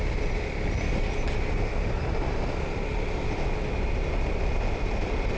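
Zontes 350E scooter under way and gaining speed: steady wind rush over the helmet microphone with the drone of its single-cylinder engine and road noise beneath, and a faint steady whine.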